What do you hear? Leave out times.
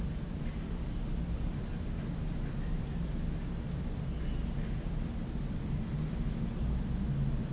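Steady low rumble of outdoor background noise.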